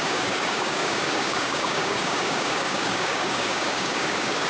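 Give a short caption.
Small stepped waterfall pouring over boulders into a rock pool: a steady, even rush of falling and splashing water.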